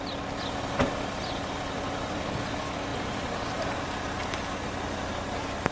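Steady outdoor background noise with a low rumble, broken by a sharp click about a second in and another near the end.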